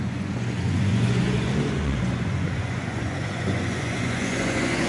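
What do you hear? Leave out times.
Cars driving past on a wet road.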